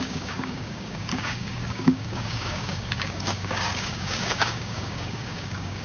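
Scattered light rustles and short clicks, thickest a little past the middle, over a steady faint high drone and a low hum.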